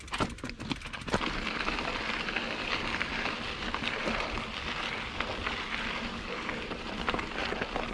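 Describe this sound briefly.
Mountain bike rolling along a rocky desert dirt trail: steady tyre noise over the loose surface with many small clicks and rattles from the bike.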